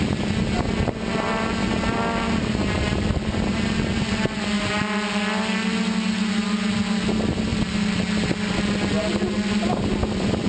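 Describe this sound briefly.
Multirotor drone's motors and propellers humming steadily, the pitch wavering slightly as the motors adjust.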